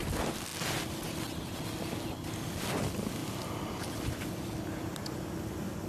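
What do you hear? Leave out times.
A seven iron striking a golf ball on a full approach swing.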